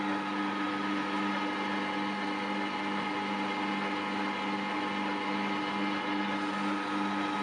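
Metal lathe running steadily under power with a constant whine and hum, while a small turning tool takes a light cut on the spinning workpiece.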